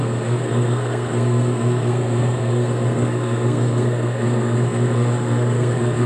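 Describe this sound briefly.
Steady room hum: a low electrical drone with a thin high whine over an even hiss of air noise, unchanging throughout.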